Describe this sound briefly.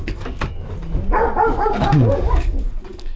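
Dogs barking and yelping, eager to be let outside.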